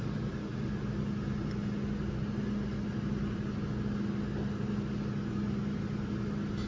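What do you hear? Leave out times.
A steady low hum at an even level.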